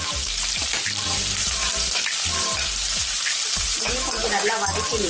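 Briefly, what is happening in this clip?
Chopped onions dropped into hot oil in a kadai, sizzling loudly as they fry and are stirred. The sizzle starts suddenly as the onions go in and stays steady.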